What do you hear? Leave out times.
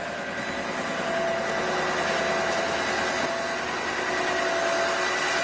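Ford F-550 bucket truck's engine running at raised idle with the PTO engaged to drive the boom's hydraulics, a steady whine over the engine note.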